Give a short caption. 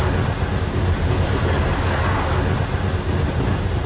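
Steady running noise of a loco-hauled passenger train at speed, heard from inside the coach: a low rumble of the wheels on the track with a rushing hiss over it.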